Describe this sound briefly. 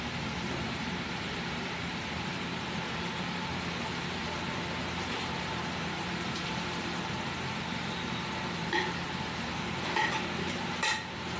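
Metal spatula chopping a block of butter on a large flat pav bhaji tawa.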